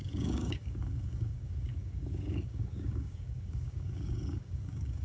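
Maine Coon mix cat purring: a big, steady low purr.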